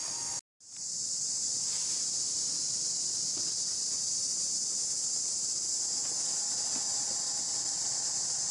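Steady high-pitched insect chorus droning without a break, cut off completely for a fraction of a second just under a second in before it returns.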